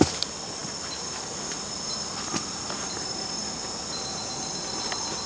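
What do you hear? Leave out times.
Wild Bornean orangutan sneezing.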